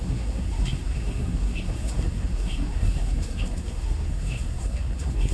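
Steady low rumble of a bus driving on a highway, heard from inside the cabin, with a faint short high tick about once a second.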